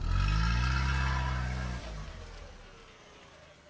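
A vehicle engine revs up as the vehicle pulls away, rising in pitch over the first second and holding for about another second. The sound then drops and fades steadily into the distance.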